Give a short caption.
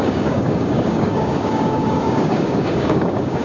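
Passenger train running at speed, heard from an open coach doorway: a steady rumble of the wheels on the rails mixed with wind buffeting the microphone.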